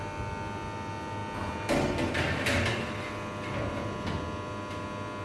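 Steady electrical hum of the running commercial oven and kitchen equipment, with a metal baking tray clattering as it slides onto the oven rack about two to three seconds in.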